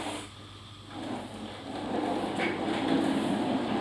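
Small wheels of a child's wiggle-car ride-on toy rolling across a hard floor: a steady rumble that drops away about half a second in and picks up again after about a second.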